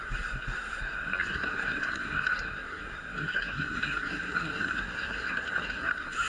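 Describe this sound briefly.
Scuba diver breathing underwater, heard through the camera housing.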